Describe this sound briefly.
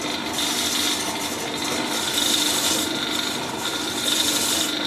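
Berkel electric meat slicer running, its round blade spinning as it cuts air-dried beef (Bündnerfleisch) into thin slices: a steady motor hum with a rasping sound that swells and fades over and over as the meat passes the blade.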